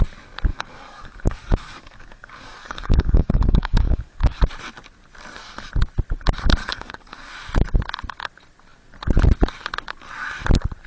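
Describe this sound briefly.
Snowboard pushing through deep powder snow, heard from a camera on the rider: irregular loud knocks and crunches of board and snow, with hard breathing between them.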